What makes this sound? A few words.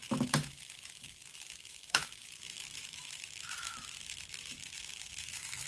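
electric motor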